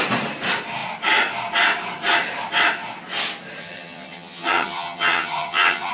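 Bull terrier breathing hard in short rhythmic puffs, about two a second, with a pause of about a second midway.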